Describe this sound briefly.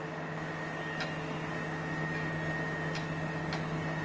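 Heavy-lift crawler crane's diesel engine running steadily under load during a lift, a loud constant hum.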